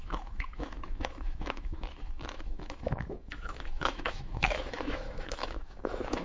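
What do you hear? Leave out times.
Close-miked ASMR eating: biting and chewing, a dense run of crisp, wet crunching clicks.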